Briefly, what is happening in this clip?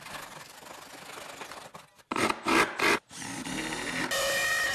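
A flush-cut hand saw rasping through the protruding ends of glued-up finger-joint wood strips in quick, continuous strokes.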